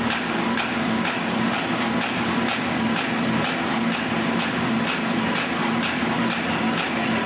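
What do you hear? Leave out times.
Paper bag making machine running, with a fast, even mechanical knocking over a steady hum.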